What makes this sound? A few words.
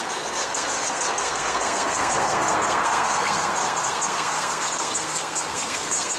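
animal calls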